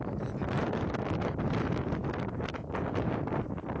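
Wind buffeting a phone's microphone: a loud, steady rush with gusty crackle, heaviest in the low end, with a brief drop right at the start.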